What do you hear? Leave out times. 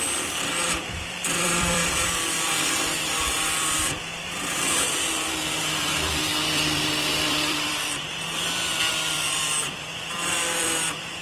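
Angle grinder with an abrasive disc grinding rust off a steel kukri blade.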